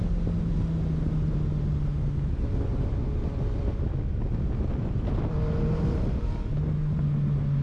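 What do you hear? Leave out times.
Yamaha MT-09's inline three-cylinder engine through a Dominator HP3 aftermarket exhaust, heard while riding: the engine note drops off.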